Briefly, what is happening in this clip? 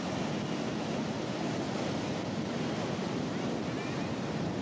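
Jet noise from U.S. Air Force Thunderbirds F-16 fighters in flight.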